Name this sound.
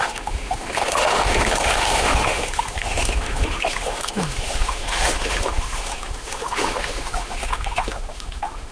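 water splashing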